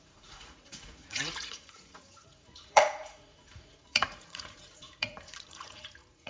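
Wooden spoon stirring a watery tomato sauce in an enamelled cast-iron casserole, with sloshing liquid and several sharp knocks, the loudest about two and a half seconds in.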